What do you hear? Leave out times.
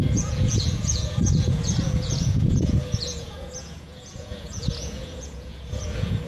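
Small birds chirping repeatedly.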